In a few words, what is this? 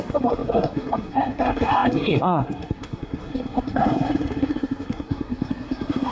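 motorcycle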